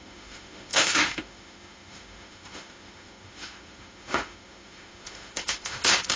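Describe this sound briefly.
A black down jacket's fabric being ripped open by hand.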